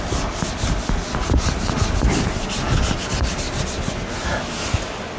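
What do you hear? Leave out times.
Whiteboard eraser wiping across a dry-erase board in quick, repeated back-and-forth strokes, faint.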